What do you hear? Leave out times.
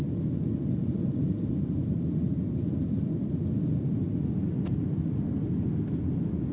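Jet airliner's engines at takeoff power, heard from inside the cabin.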